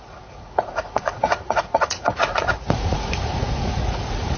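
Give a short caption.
Knife tapping on a wooden cutting board: a quick, irregular run of sharp taps.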